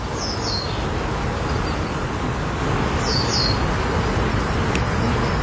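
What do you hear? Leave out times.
Outdoor background noise.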